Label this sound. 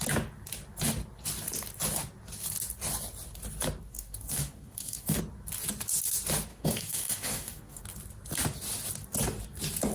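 slime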